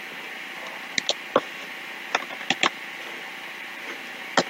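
Computer mouse clicking, a scattering of short sharp clicks, some in quick pairs and three in a row near the end, against near silence.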